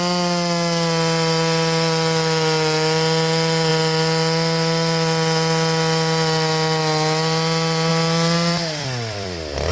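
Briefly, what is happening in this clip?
Stihl 029 two-stroke chainsaw with a muffler mod, running at steady full throttle through two long cuts in logs.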